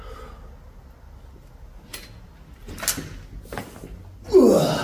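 A man's loud, strained grunting exhale with a falling pitch, the effort of pressing heavy dumbbells on an incline bench. It comes about four and a half seconds in, after two sharp clicks.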